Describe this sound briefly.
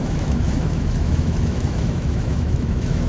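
Heavy typhoon rain on a moving car, mixed with tyre noise on the flooded road, making a steady, dense low rumble with a hiss above it.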